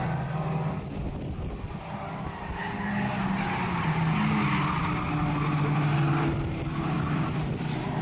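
Engines of several small race cars running hard around a tarmac oval, the engine note rising and falling as they pass, with tyres skidding.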